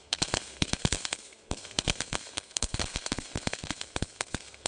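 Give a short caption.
A long string of firecrackers going off in rapid, irregular pops, with a few brief lulls.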